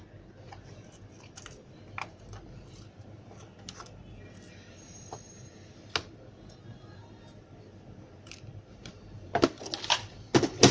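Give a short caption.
Scattered small clicks and taps of tools and a small phone circuit board being handled and set down on a workbench.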